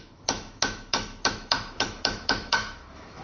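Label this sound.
hammer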